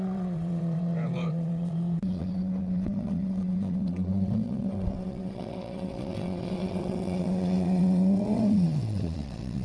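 Outboard jet motors on small aluminum boats running at speed in shallow river water, two engines at once. The nearest boat, a Mercury outboard, gets louder as it comes close, and its engine pitch drops quickly as it passes, near the end.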